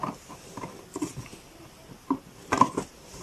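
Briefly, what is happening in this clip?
Cardboard birdhouse parts and a hot glue gun being handled on a tabletop.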